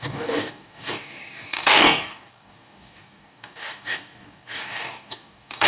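Irregular rubbing and scraping noises of carrots being handled and prepared, in about six separate strokes. The loudest comes about two seconds in and another near the end.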